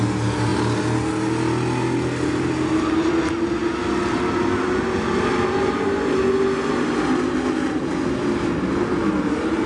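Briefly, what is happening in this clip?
Several vintage-bodied dirt-track race cars racing in a pack, their engines running hard with a pitch that rises and falls continuously.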